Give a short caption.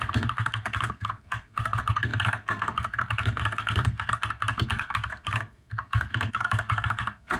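Fast typing on a TM680 68% hot-swap mechanical keyboard fitted with Cobalt POM linear switches and blank PBT keycaps: a dense run of key clacks, broken by a few brief pauses.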